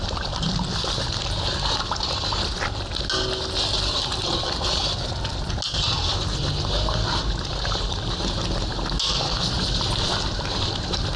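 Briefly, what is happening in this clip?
Sohan halwa mixture sizzling and bubbling in ghee in an iron karahi as a metal spatula stirs and scrapes it.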